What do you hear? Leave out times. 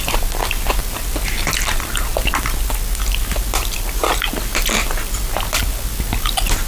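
Close-miked chewing of fried galunggong fish and rice, with irregular small crunches and clicks throughout.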